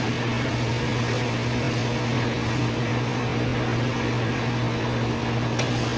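Espresso machine steam wand hissing steadily as it froths milk in a stainless steel pitcher, over a steady low hum.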